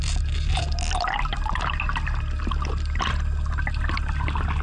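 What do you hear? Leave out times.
Underwater sound picked up by a camera in its housing: water moving and gurgling against it, with scattered clicks over a steady low rumble.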